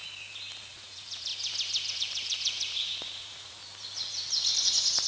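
Wild forest ambience: a high-pitched rapid trill of about ten strokes a second, heard twice, each time for a second or two.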